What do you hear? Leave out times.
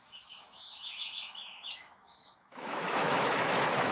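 Birds chirping faintly.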